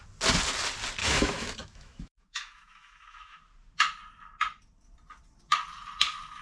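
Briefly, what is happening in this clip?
A new faucet and its small plastic and rubber parts being handled and fitted together by hand: two stretches of rustling.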